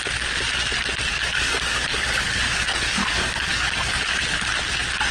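Underwater coral-reef sound from a hydrophone: a faint, continuous crackle of many irregular small clicks over a steady hiss, the snapping-shrimp crackle of a reef.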